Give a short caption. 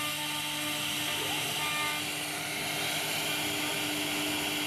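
CNC router spindle running at steady speed while a V-bit carves into a wooden board. It gives an even whine made of several held tones over a constant cutting hiss.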